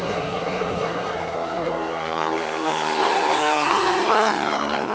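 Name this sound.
propeller airplane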